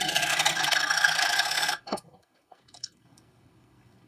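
Hand file rasping across the edge of a thin steel hinge blank held in a bench vise, refining its shape. The filing stops about halfway through, followed by a faint click.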